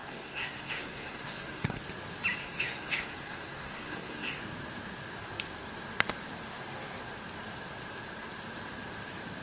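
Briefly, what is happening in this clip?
Steady insect chorus of crickets trilling.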